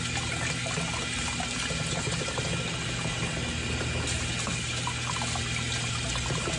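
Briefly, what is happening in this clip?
Kitchen faucet running steadily as small humidifier parts are rinsed of descaling vinegar under it, the water splashing into a plastic tub in a stainless steel sink.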